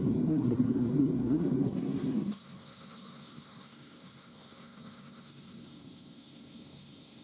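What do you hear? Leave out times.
Plasma cutter cutting steel C-channel.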